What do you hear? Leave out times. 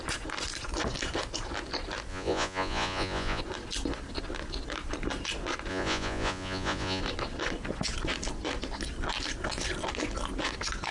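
Flying fish roe (tobiko) being chewed close to lapel microphones: a dense, continuous run of small crunching, popping clicks as the tiny eggs burst between the teeth.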